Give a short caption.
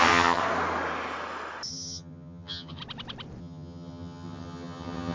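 Two cars passing by, each a rush of tyre and engine noise that swells and fades.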